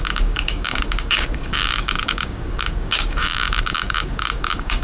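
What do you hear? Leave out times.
Stiff organza ribbon petals crinkling and rustling in irregular bursts with small crackles as they are handled and hot-glued.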